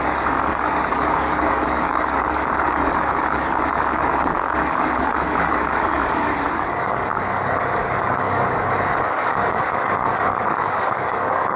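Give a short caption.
Motorboat under way, its MerCruiser 140 hp 3.0-litre four-cylinder sterndrive engine running steadily with water and wind rushing past the hull.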